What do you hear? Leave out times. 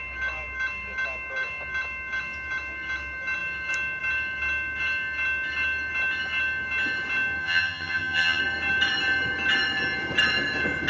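Level-crossing warning bells ringing in a steady, pulsing rhythm as a GO Transit commuter train passes.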